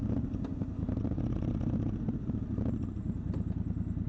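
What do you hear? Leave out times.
Triumph Scrambler 1200 XC's 1200 cc parallel-twin engine turning over at low revs, idling at a stop.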